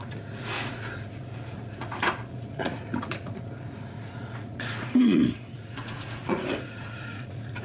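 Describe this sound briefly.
Scattered metal clinks, knocks and scrapes as the oil filter and the oil pan of a 1994 Saab 9000 are worked loose by hand and lowered.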